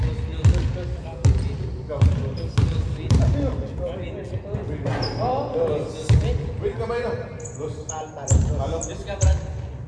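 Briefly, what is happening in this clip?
Basketballs bouncing on a hardwood gym floor, a run of irregular thuds, with indistinct voices talking.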